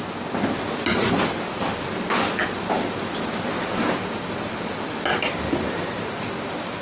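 A large kitchen knife cutting down through a fresh white cheese, its blade tapping against the glass plate beneath in a few sharp clicks: one about a second in, two a little after two seconds, and two around five seconds.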